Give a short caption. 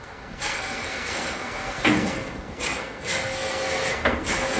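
Electric-hydraulic pump motor of a two-post car lift running in short spurts with a steady hum and whine, with several sharp metal knocks among it.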